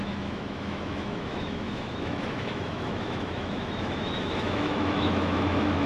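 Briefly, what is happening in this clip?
Ride inside a moving vehicle.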